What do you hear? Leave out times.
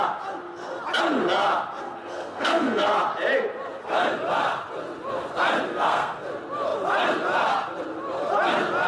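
Loud rhythmic zikr chanting by a group of men, led into a microphone.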